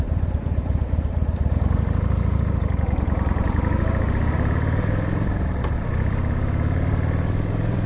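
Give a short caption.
Harley-Davidson Sportster's V-twin engine accelerating under way.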